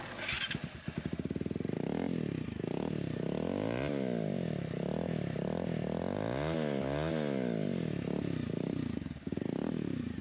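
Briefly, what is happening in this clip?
TVS Apache RTR 200's single-cylinder engine through an aftermarket Akrapovič slip-on exhaust with the dB killer removed. It idles.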